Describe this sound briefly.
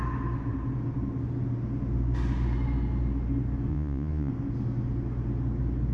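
A steady low rumble and hum of machinery.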